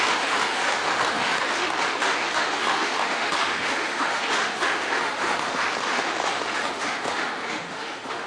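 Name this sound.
applause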